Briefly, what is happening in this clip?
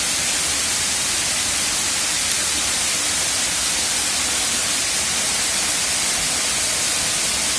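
A steady, even hiss that is strongest in the high range and holds at one level throughout, with no distinct clicks, calls or other events.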